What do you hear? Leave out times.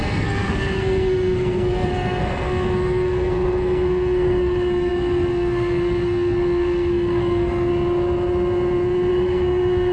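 Racing motorcycle's engine heard from the bike itself at track speed, over heavy wind rush.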